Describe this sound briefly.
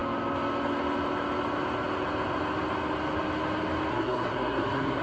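Sur-Ron X electric dirt bike's motor and chain drive whining while riding.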